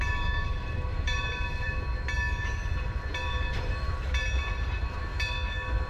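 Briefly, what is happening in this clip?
1924 Baldwin steam locomotive Santa Maria Valley #205 sounding its steam whistle for a grade crossing: a short blast.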